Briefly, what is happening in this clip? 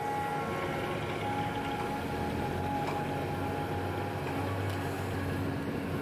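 A CAT 320D hydraulic excavator's diesel engine working under load.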